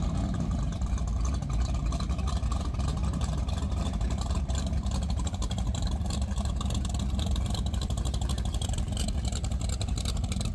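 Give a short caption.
Car engines running with a steady low rumble and some revving.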